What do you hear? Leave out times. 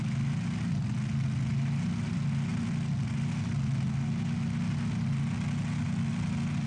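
Dirt drag race engines idling steadily with the vehicles staged at the line before a pass: a loud, even engine rumble with no revving.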